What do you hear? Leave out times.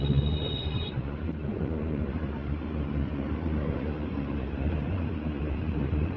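Steady, loud rush of wind on the microphone and road noise from a two-wheeler riding at highway speed.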